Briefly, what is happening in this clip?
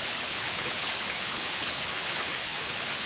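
Heavy hail falling on a street and parked cars: a dense, steady rush of countless small impacts with no let-up.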